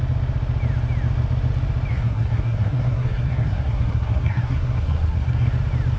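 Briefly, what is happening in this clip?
1985 Honda VT250F Integra's V-twin engine running steadily at a low, even pitch, without revving.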